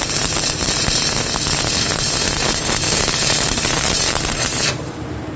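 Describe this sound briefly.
Stick (shielded metal arc) welding arc crackling steadily as a weld bead is run on steel plate.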